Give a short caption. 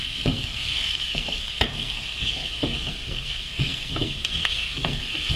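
Chopped onion and garlic sizzling in hot oil in an aluminium pot.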